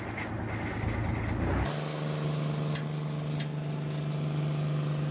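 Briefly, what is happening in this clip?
An engine running steadily, a low hum held at one pitch that jumps abruptly a few times.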